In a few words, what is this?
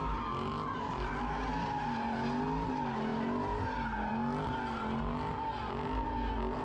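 car tires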